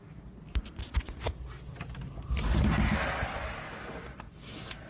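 A closet door being opened: several sharp clicks and knocks from the handle, then a rubbing, rushing noise as the door moves open, loudest about three seconds in.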